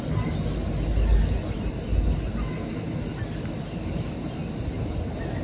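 Steady high-pitched chorus of crickets or similar insects, over a faint low background hiss.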